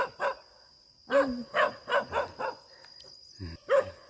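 Dog barking in short sharp bursts: two barks right at the start, then a run of four barks about a second later.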